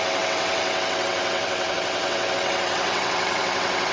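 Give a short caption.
Bosch H-series inline diesel injection pump running under load on a test bench, a steady machine hum with several whining tones.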